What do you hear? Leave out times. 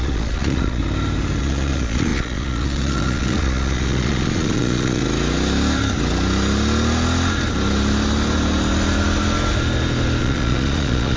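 Triumph Scrambler 1200XE's parallel-twin engine under way, heard from on board the motorcycle. Its pitch falls and rises several times as the throttle is rolled off and opened again, over a steady rush of wind and road noise.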